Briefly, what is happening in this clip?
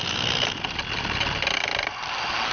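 A drone crashing into a doorway.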